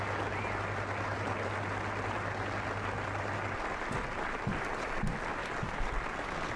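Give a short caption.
An audience applauding steadily after a guitar number ends.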